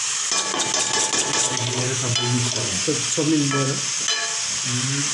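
Chicken pieces and onions sizzling in a wok on a gas burner while a metal ladle stirs them. The ladle scrapes and clanks against the pan in a quick run of ringing strikes about half a second to two seconds in, then twice more, once near the middle and once later.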